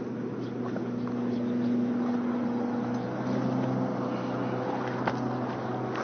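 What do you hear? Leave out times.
Motorboat engine running steadily on the river.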